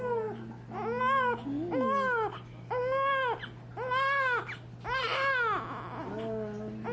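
A newborn baby crying: a run of short wails, about one a second, each rising and falling in pitch.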